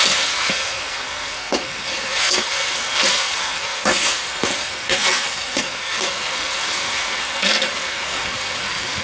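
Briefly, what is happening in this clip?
Masala frying in hot oil in an iron kadhai, sizzling steadily while a metal spatula stirs it and knocks and scrapes against the pan several times.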